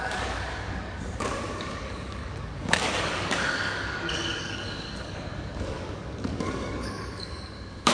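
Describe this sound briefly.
Badminton rackets striking the shuttlecock again and again in sharp cracks during doubles rallies, with occasional shoe squeaks on the court floor and players' voices between shots, echoing in a large hall.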